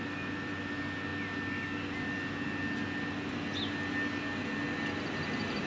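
Southern Class 377 Electrostar electric multiple unit running slowly into the platform: a steady electric whine over a low rumbling hum, growing gradually louder as it draws closer.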